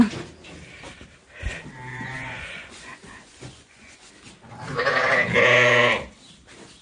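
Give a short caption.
Sheep bleating repeatedly, a ewe and her lamb calling to each other.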